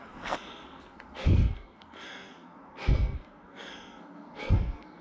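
An exhausted runner's heavy, laboured breathing close to the microphone: three loud exhales about a second and a half apart, each puffing on the mic, with softer inhales between.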